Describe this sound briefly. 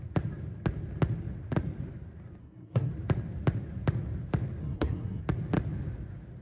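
Daytime fireworks shells by Senatore Fireworks bursting in the sky.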